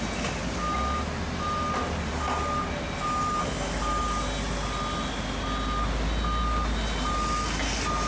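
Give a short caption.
Heavy diesel machinery at a sand pit, an excavator working beside dump trucks, running with a deep rumble.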